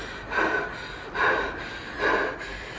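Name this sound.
breathing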